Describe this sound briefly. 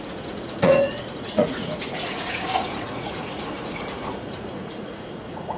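Sharp metallic clinks and plinks around a metal pot on an electric stovetop.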